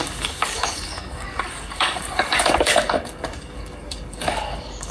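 Scattered light clicks and knocks of handling a wet bag pulled out by a fishing magnet, with a quick flurry about two to three seconds in.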